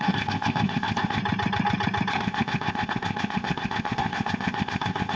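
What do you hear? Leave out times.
Single-cylinder diesel engine of a Quick G1000 walking hand tractor running steadily while working in deep paddy mud, an even rapid chugging.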